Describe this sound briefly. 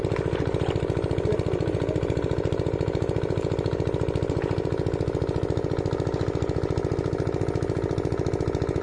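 A small engine running steadily at constant speed, with an even droning note that doesn't change throughout.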